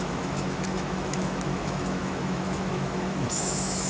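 Steady low room hum with a constant drone, with faint crinkles of capacitor aluminium foil and paper strips being handled, and a brief rustle near the end.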